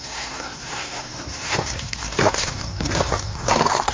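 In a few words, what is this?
footsteps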